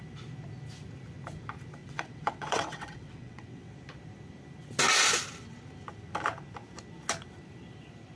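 Hard plastic clicks and clatter from a toy train's body and battery compartment being handled while AA batteries are fitted. The loudest clatter comes about halfway through, followed by a few sharp single clicks.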